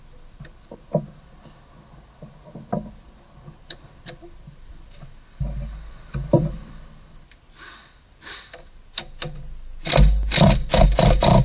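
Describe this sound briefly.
Hand and tool work on an engine's front end: scattered light clicks and knocks.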